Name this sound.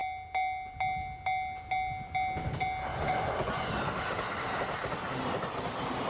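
train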